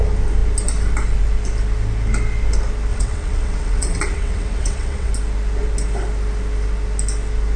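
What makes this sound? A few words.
computer mouse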